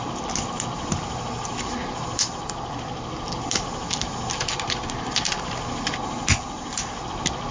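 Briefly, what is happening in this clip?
Small plastic building bricks being handled and pressed together: scattered, irregular sharp clicks and snaps, a few much louder than the rest.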